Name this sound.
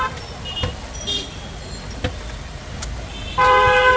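street traffic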